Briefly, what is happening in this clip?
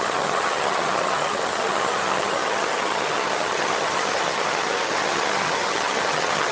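Whitewater rapids of a mountain river, a steady, loud rushing of water pouring over and around rocks.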